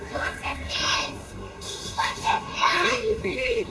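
Children's high-pitched voices calling out excitedly in two spells of short rising-and-falling shouts and chatter, over a low steady hum.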